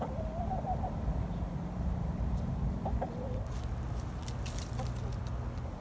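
Hens clucking: a drawn-out, wavering cluck early on, then a pair of short clucks around two and a half seconds in and a faint one later, over a steady low rumble.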